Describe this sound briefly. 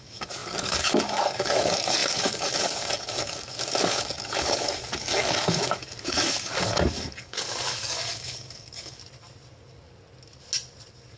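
Plastic shrink wrap being cut and torn off a cardboard card box, crinkling and tearing, with a few sharp knocks as the box is handled.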